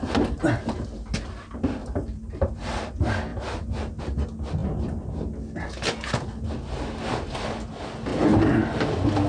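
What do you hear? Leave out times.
Fibreglass tank being worked free of its fibreglass mould by hand: a string of sharp cracks, creaks and knocks as the part releases from the mould surface.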